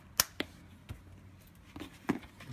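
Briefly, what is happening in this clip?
A few scattered sharp clicks and light knocks.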